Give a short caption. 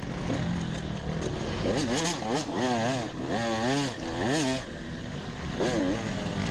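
KTM dirt bike engine revving under a rider's throttle, its pitch climbing and dropping again and again.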